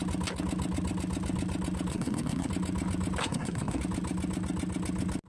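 Fishing boat's engine running steadily, driving the drum net hauler as it reels a fishing net aboard, with two brief clicks along the way. The sound cuts off abruptly near the end.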